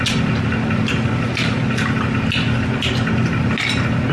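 Mussel shells clicking against each other and against plastic takeout containers as they are handled and eaten from, about ten short sharp clicks at roughly two a second.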